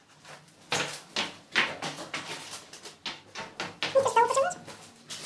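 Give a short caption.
Masking tape being peeled off freshly painted walls, giving irregular rasping, tearing strips of sound.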